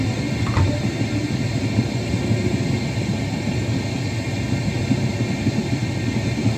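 Steady low whirring noise, as from a running fan, with one faint metallic clink about half a second in as the metal cake pan is set down on the wire steaming rack.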